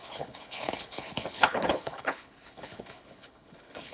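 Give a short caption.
Pages of a picture book being turned and handled.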